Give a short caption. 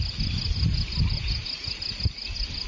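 Insects chirring in a steady, rapidly pulsing trill, over uneven low sloshing and rumbling as a collapsible net shrimp trap is drawn up through the shallow pond water.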